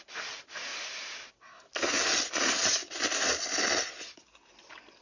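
A person slurping spicy instant ramen noodles: a short slurp at the start, then a longer, louder one of about two seconds with a rapid crackly texture.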